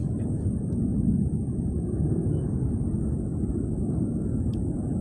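Steady low outdoor rumble, with a thin constant high-pitched whine above it and a few faint ticks.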